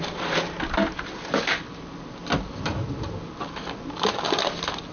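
Handling noise: scattered light clicks and knocks, with a sharper pair about one and a half seconds in, as food packages and the handheld camera are moved about.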